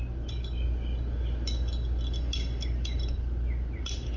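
Sharp metallic clicks and clinks from a Glock slide and its small internal parts being handled during reassembly. There are about six, the loudest about halfway through and another near the end.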